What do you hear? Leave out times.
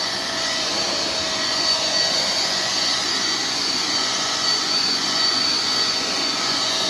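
Mondial Turbo Cycle 1100 W stick vacuum cleaner running steadily while vacuuming a thick shag rug: a constant rush of air with a high, steady motor whine.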